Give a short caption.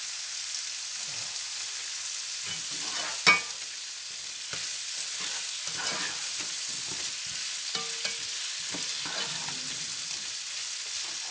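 Chopped onions, bell peppers and celery sizzling in oil in a frying pan while a spatula stirs and scrapes them, with scattered sharp taps of the spatula on the pan.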